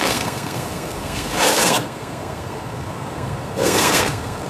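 Tan nylon tactical backpack being handled and opened: two short rustling swishes about two seconds apart, the first the louder.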